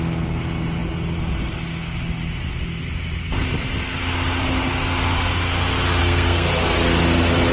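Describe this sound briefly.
Stand-on zero-turn lawn mower's engine running steadily while it cuts grass.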